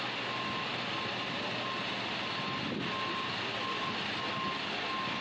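Backup alarm of a reversing semi-trailer truck, a steady run of single-pitched beeps at about two a second over steady truck and outdoor noise, with a brief knock about halfway through.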